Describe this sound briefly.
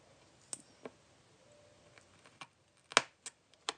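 Craft knife cutting through a soft rubber eraser-stamp block.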